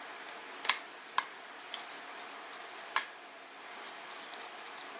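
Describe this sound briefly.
Batter being scraped from a mixing bowl into a springform cake tin with a silicone spatula. About a dozen sharp clicks and knocks of the spatula and bowl against rims come at irregular moments, over a steady background hiss.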